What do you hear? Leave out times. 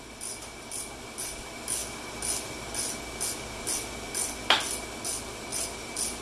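Hand ratchet and socket clicking in quick runs as a bolt is run in on a steel side-step bracket, with a few louder metal clinks.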